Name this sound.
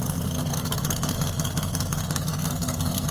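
car engine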